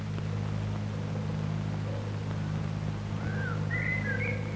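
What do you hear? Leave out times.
Steady low hum of an old film soundtrack.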